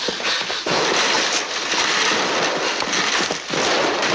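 Running footsteps and rustling of brush and leaves as people hurry through forest undergrowth, a busy mix of quick scuffs and cracks.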